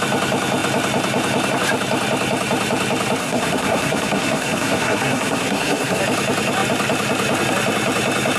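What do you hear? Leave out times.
3x5x4 steeple compound steam engine running steadily, its stroke beating out a fast, even rhythm.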